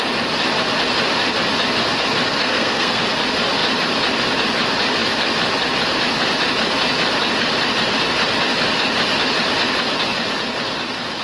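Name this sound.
printing press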